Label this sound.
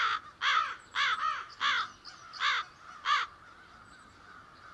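crow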